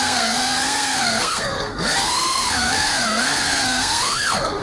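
FPV quadcopter's brushless motors whining, the pitch sliding up and down with the throttle. The whine dips briefly about two seconds in and again near the end before climbing back.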